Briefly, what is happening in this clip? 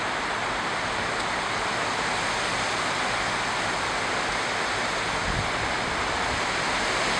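Steady rain falling on trees, an even, continuous hiss.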